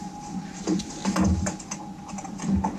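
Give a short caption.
Light, irregular clicks and taps close to the microphone.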